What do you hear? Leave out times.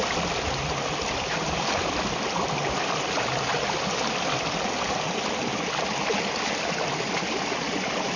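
Shallow river rushing over rocks: a steady wash of flowing water.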